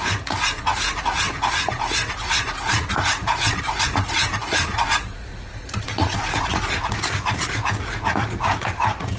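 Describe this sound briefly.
Wire whisk beating thickened lemon pastry cream in a metal saucepan: a fast, continuous run of clicking scrapes against the pan.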